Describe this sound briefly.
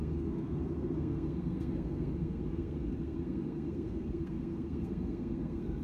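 Boeing 737-800 cabin noise while taxiing: a steady low rumble of the CFM56-7B engines at taxi power, heard from inside the cabin at a window seat.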